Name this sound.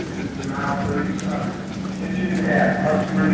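dog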